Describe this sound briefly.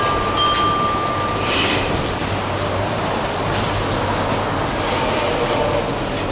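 Soft ringing chime notes.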